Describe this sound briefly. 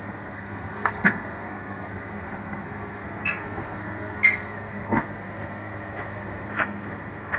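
Heavy diesel machinery running steadily, a low drone, with scattered sharp knocks and metal clanks.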